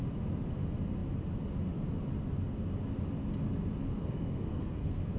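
Steady low-pitched cockpit noise of an Airbus A380 on short final approach: air rushing past the flight deck mixed with the hum of the engines.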